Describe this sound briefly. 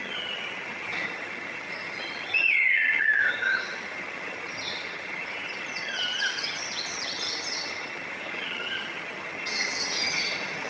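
Several wild birds singing.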